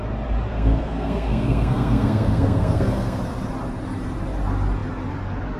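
A car passing on the street beside the walker. Its engine and tyre noise swell for a couple of seconds and then fade away.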